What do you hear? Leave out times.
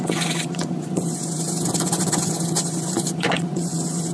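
Foam ink blending brush dabbed on a Distress ink pad and rubbed in small circles over a stencil on paper.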